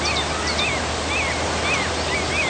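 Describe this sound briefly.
Small birds singing, series of short high chirps repeated throughout, over a faint steady outdoor hiss.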